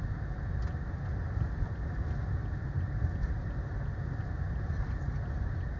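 Steady road and engine rumble inside a moving vehicle's cabin, its tyres running on a concrete road.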